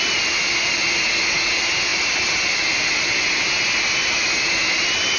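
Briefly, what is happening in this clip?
Ducted drone's electric motors and propellers whining steadily over a constant hiss, the pitch drifting slightly up and down as the throttle changes, heard from the drone's own camera.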